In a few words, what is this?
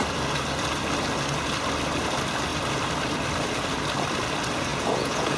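stream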